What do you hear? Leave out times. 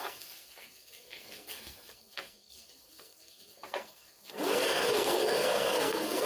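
Crinkling of a clear plastic bag with clicks and knocks of a plastic toy excavator truck being unwrapped and handled.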